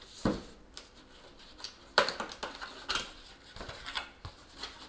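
Cardboard packaging being handled: a box slid out of its printed sleeve and its flaps opened, with scraping and rustling of cardboard and a few knocks against the table, a low thump about half a second in and a sharper knock near the middle.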